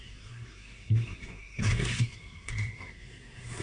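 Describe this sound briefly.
Kitchen knife slicing tomatoes on a wooden chopping board.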